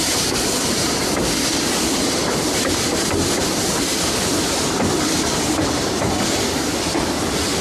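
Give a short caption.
Narrow-gauge steam locomotive No 8 'John of Gaunt' pulling away with its coaches: a steady hiss of steam that swells with each regular exhaust beat. Many short sharp clicks of wheels over the rail joints run under it as the carriages pass.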